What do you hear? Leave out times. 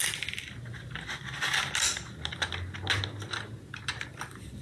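Plastic LEGO pieces clicking and rattling as the model is handled and adjusted: scattered sharp clicks throughout.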